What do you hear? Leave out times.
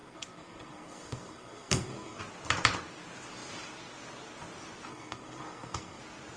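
Keycaps being pressed one at a time onto the switch stems of a mechanical keyboard: scattered sharp plastic clicks and snaps.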